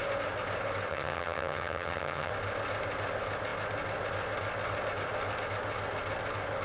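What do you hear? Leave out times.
Vertical milling machine running steadily, its roughing end mill taking a flattening cut across the top corner of a 1¼-inch square metal bar.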